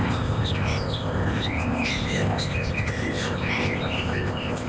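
Small birds chirping and singing in short, rising-and-falling calls, over a steady low hum.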